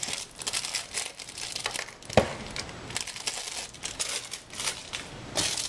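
Small clear plastic bags of sequins crinkling as they are handled and lifted away: a run of irregular crackles, with one sharper click about two and a half seconds in.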